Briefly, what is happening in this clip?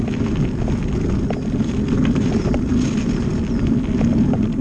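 Mountain bike riding fast over a dirt forest trail: a steady rumble of tyres on the ground, with many small clicks and knocks as the bike rattles over bumps.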